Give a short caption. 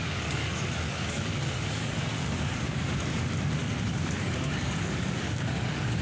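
Sempol skewers deep-frying in a wok of hot oil: a steady sizzle over a low rumble.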